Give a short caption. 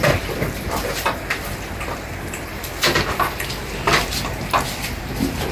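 Scattered clicks and knocks of cats feeding at plastic and metal food bowls.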